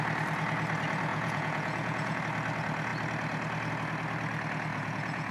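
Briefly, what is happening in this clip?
Massey Ferguson tractor's four-cylinder engine running steadily under load as it pulls a two-furrow plough through sod.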